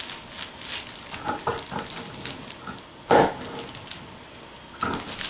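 Sharp scissors snipping through the folded shirt fabric along a pattern, in runs of short crisp cuts, with one loud sharp knock about three seconds in.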